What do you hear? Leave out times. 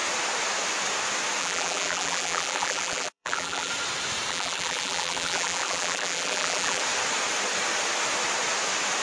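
Waterfall pouring over rock.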